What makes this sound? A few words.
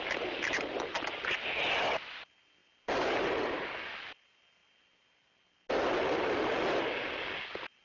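breathing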